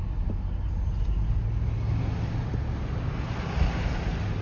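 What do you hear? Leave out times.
Car road noise heard from inside the cabin while driving: a steady low rumble of engine and tyres, with a few louder swells of traffic noise as other vehicles pass.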